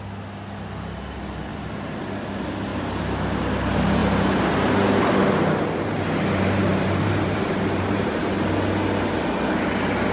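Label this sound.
diesel railcar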